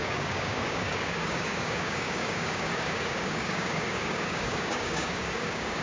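Heavy rain falling steadily, heard from inside a corrugated-tin kitchen.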